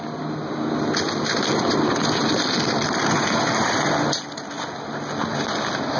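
Footsteps crunching and rustling through dry fallen leaves, with many small crackles. They pause for about a second just past the middle, then start again.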